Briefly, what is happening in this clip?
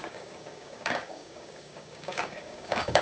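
A small plastic ball rattling and clacking around a plastic circular track cat toy as a kitten bats at it with its paws, in irregular clicks and short rattles with pauses between.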